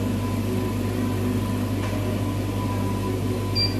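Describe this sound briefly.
Steady low electrical hum with the Cornley K-Lite 3 electrolyte analyzer's pump motor running in short spells.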